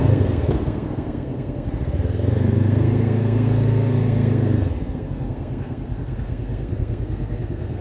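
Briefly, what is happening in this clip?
Honda CB500X parallel-twin engine running under way, with wind rushing over the helmet microphone.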